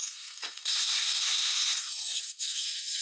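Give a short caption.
Small birds chirping faintly in woodland.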